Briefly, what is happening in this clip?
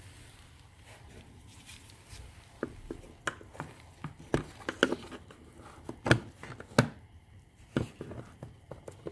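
Scattered clicks and taps of a pick tool working at a plastic retaining clip on a car's cowl panel.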